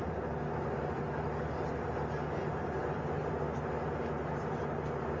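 Steady cabin noise inside an Airbus A319 in flight: an even rushing of airflow and engine sound over a steady low hum.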